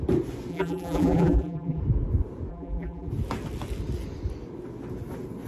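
Handling noises as products and packaging are moved about and set down. There are a few light knocks and one loud thump about a second in.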